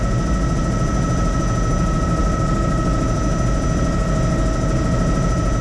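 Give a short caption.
Helicopter running with an unchanging, loud low rumble, and a few constant high whining tones over it.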